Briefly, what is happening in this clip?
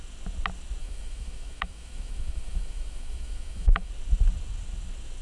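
Welsh corgi puppy tussling with and biting a plush hand puppet close to the microphone: a low rumbling handling noise with about five sharp taps or clicks.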